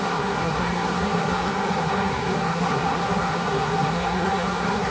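Steady machine hum with several held tones over a hiss, unchanging in level.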